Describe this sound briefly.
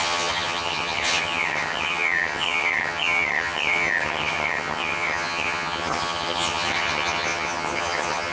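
A songbird singing.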